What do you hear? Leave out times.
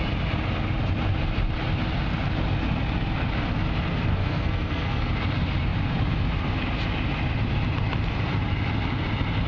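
Engine of the historic harbor tug Vermont running steadily as it passes, a continuous low drone with a steady hum, mixed with wind and water noise.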